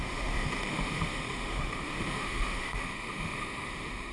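River rapids rushing steadily around an inflatable whitewater raft, with a couple of faint clicks.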